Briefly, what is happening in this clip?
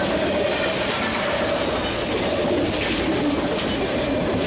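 Freight train cars rolling past close by: a steady, loud rumble and clatter of steel wheels on the rails.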